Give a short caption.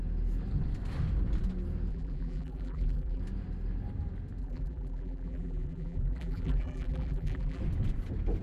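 Excavator diesel engine running steadily under hydraulic load, heard from inside the cab, with repeated clattering and crashing of splintered wood and debris as the bucket breaks into the demolished house.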